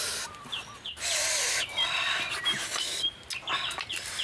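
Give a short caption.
Heavy cleaver cutting through crispy roast pork skin on a wooden log chopping block: crunchy cuts.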